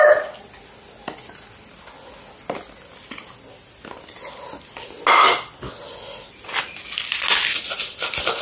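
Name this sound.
rooster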